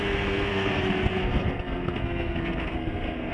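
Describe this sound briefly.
Motorcycle engine running hard on a race track: its note climbs steadily under acceleration and drops abruptly a few times with gear changes and braking.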